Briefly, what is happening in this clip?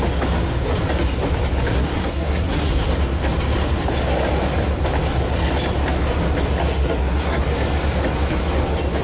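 Freight train rolling along behind diesel locomotives: a steady low engine rumble with the wheels clicking over the rail joints.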